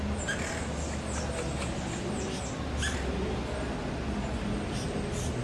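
Short, very high-pitched bird chirps, each sliding down in pitch, come in loose clusters, with one louder chirp about two and a half seconds in. A steady low rumble runs underneath.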